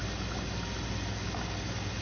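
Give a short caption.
Tap water pouring from a faucet into a nearly full plastic container in a stainless steel sink.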